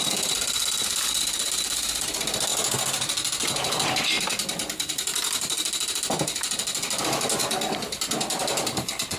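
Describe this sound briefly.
Battery-powered toy drill on a child's plastic workbench running with a rapid, steady ratcheting whirr, broken by a few sharp plastic knocks.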